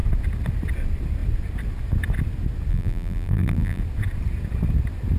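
Rowed fishing boat drifting on a river: wind rumbling on the microphone over running water, with a few light knocks from the oars and boat, the loudest a little past halfway.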